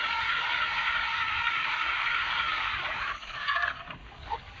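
Electric ice auger drilling through thick lake ice: a steady motor whine that cuts out a little after three seconds in, followed by a short burst of noise as the auger is worked in the hole.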